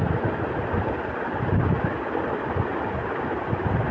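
Steady rushing background noise with irregular low rumbles, the strongest about two seconds in. No distinct cooking sound stands out.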